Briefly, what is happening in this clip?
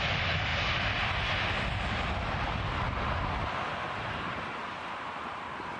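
Boeing 737-800 jet engines at takeoff thrust during the takeoff roll.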